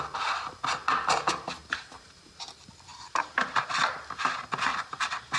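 Plastic screw caps being twisted back onto the mower's plastic hydraulic oil reservoirs, giving a run of irregular clicks and rubbing scrapes with a quieter pause in the middle.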